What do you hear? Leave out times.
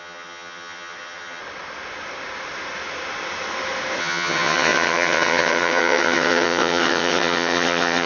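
Intermodal freight train hauled by a Siemens Vectron electric locomotive, DB Cargo 193 325, growing louder as it approaches.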